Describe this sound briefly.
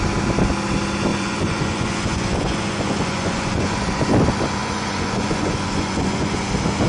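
Heavy winch truck's diesel engine running steadily under load while winching a 110,000 lb building up onto its trailer deck.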